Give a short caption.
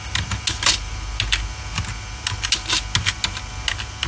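Computer keyboard typing.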